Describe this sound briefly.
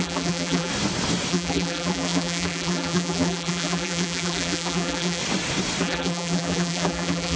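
Steam locomotive 5643, a GWR 5600-class 0-6-2 tank engine, running with its train, heard from the first carriage window just behind it: a steady noise of wheels and running gear with clicking over the rail joints and a hiss of steam.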